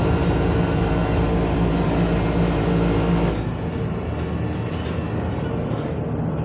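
Film soundtrack of WWII bomber propeller engines droning steadily, with several steady engine tones and deep bass. About halfway through it cuts to a somewhat quieter, duller drone with a few faint clicks, as heard from inside the cockpit.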